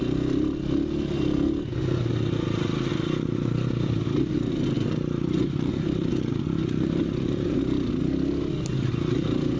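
Dirt-bike engine running steadily, its revs rising and falling only slightly.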